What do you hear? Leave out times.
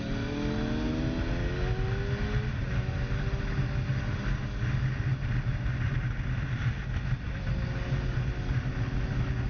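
Motorcycle engine accelerating hard out of a hairpin.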